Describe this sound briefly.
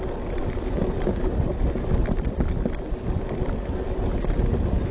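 Cyclocross bike ridden hard over bumpy grass and dirt, heard from a camera mounted on the bike: a steady rumble and rattle from the knobby tyres and drivetrain, with a few sharp clicks and knocks from the bike.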